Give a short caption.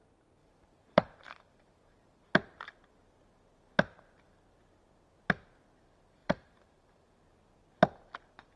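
Custom-made axe chopping into a log.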